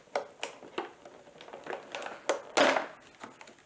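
Plastic clamshell salad container being pried open: a run of crackles and clicks from the stiff plastic, with one loud crackle about three quarters of the way in.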